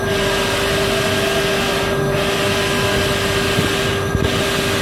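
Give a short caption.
Wide-format inkjet printer printing on vinyl: the print-head carriage sweeps back and forth with a steady mechanical whirr.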